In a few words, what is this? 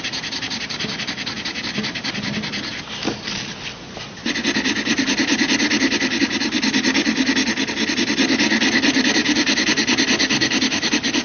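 marker on paper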